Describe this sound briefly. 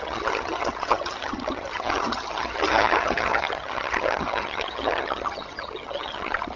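Small waves lapping and splashing against the rocky lake shore.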